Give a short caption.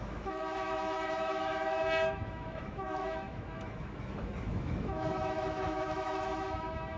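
Locomotive air horn sounding the grade-crossing signal from inside the cab of an EMD GP9R: two long blasts, a short one.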